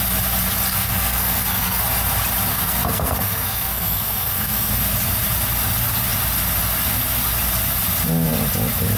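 A steady whirring hum, like a kitchen fan, runs throughout. About two and a half seconds in comes a short clatter of kitchenware, such as a spoon knocking in a glass measuring cup.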